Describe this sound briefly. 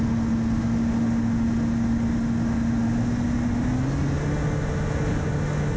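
S800 flying wing's 2212 1400KV brushless motor spinning an 8x6 APC propeller in flight, a steady droning hum over a constant rush of air.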